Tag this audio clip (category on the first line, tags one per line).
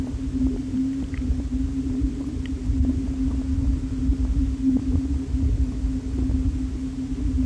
Soundscapes > Nature
field-recording
frozen
ice
ice-fissures
lake